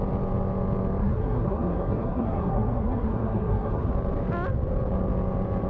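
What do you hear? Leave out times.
Supercharged inline-four of a 2016 Kawasaki Ninja H2 running at a steady freeway cruise, its pitch holding almost level, with wind noise over the microphone.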